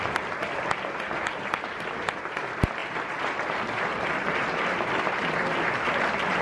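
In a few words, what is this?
applause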